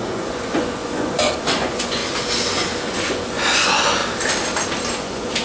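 Sweeping up debris from a floor into a plastic dustpan with a broom: a few light clicks and taps, then a short brushing swish about three and a half seconds in.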